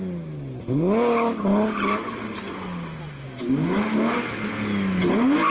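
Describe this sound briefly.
BMW E36 drift car's engine revving high, falling away and climbing again in long sweeps as it slides sideways.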